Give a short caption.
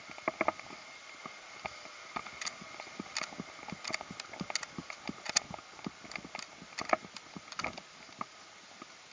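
Irregular crunches, clicks and knocks of footsteps and camera handling while walking over fallen leaves, branches and debris.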